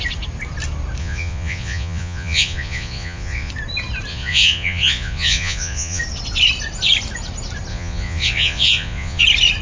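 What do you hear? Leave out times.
Several birds chirping and calling, many short high chirps following one another throughout.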